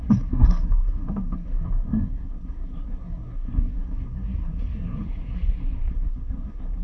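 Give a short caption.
A small motorsailer's inboard engine running steadily at idle, a low hum.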